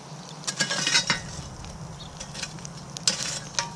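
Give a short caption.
Steel camp shovel scraping through a campfire's coal bed and tipping hot coals onto a cast-iron Dutch oven lid.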